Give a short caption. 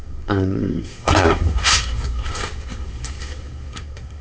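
Small metal screws clinking onto a desk and a plastic keyboard case being handled and set down: a string of sharp clicks and knocks.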